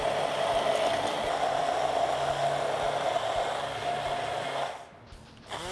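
Handheld immersion blender running steadily in a tall cup of milk and grated coconut: a steady motor whine with a churning hiss. It cuts off a little under five seconds in.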